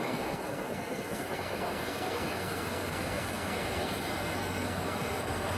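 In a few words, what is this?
train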